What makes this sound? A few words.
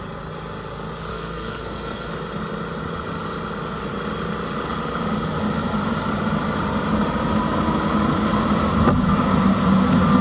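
motorcycle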